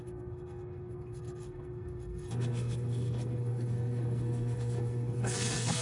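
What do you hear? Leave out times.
Kitchen utensils scratching and scraping during food prep.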